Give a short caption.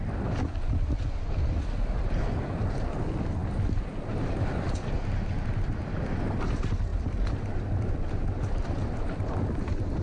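Wind rushing over the camera microphone and mountain-bike tyres rumbling on a dirt trail during a fast downhill run, with scattered sharp clacks from the bike over bumps.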